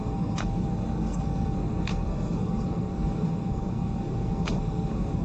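Steady low room hum with three sharp clicks, spaced a second or more apart.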